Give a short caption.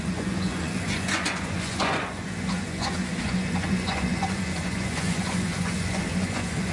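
Metal utensils repeatedly scraping and clanking against a large wok as glass noodles and vegetables are stir-fried for japchae, with frequent sharp knocks over a steady low hum and a constant hiss.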